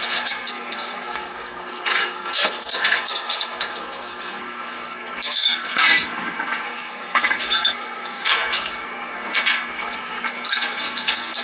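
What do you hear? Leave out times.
Metal parts of a gas furnace's replacement exhaust fan motor assembly clinking, clicking and knocking as they are handled and fitted by hand, in irregular short sounds.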